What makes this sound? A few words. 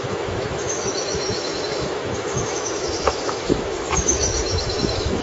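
animal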